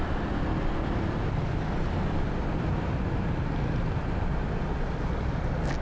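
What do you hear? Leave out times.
Honda motorcycle ridden through city traffic: the engine's steady running drone under a rush of wind and road noise on the microphone.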